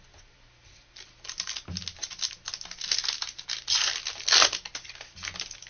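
A trading-card foil pack being torn open, its wrapper crinkling and rustling, with the loudest rips about three and a half seconds in.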